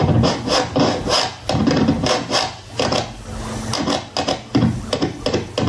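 Scratching a track by hand through a timecode vinyl record on a turntable, running Traktor in DVS mode: the house track is dragged back and forth in repeated short rasping strokes, a few a second.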